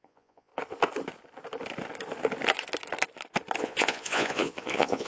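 Cardboard toy box and its clear plastic window packaging being torn open and handled, sped up in fast motion: rapid, dense crinkling and crackling that starts about half a second in.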